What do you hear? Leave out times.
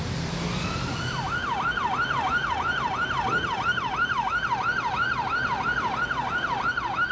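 Steady hiss of rain and wet traffic.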